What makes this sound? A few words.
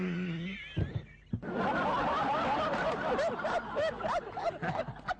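audience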